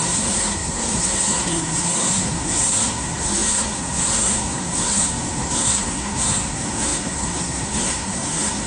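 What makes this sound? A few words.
airbrush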